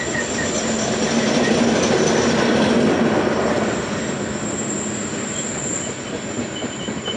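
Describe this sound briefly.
Loaded freight cars rolling past in a long train: a steady rumble and rattle of steel wheels on rail.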